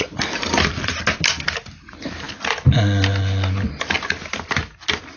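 Clicks, knocks and light clatter of hard plastic dishwasher pump parts and multimeter probe leads being handled on a table, with a drawn-out vocal 'erm' for about a second midway.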